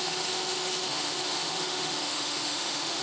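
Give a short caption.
Electric drill clamped in a vise running steadily, spinning a metal bolt piece in its chuck while a flat file rasps against it as on a lathe.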